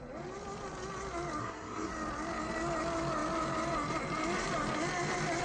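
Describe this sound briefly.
Electric motor and gear whine of a 1/10-scale RGT Rescue LC70 RC crawler as it climbs over rocks, the whine wavering in pitch as the throttle and load change.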